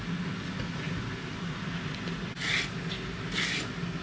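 Hand vegetable peeler scraping strips of skin off a courgette, two short strokes about a second apart in the second half, over a steady low hum.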